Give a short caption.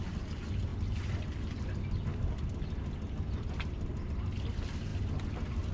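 Sailboat's inboard diesel engine idling steadily.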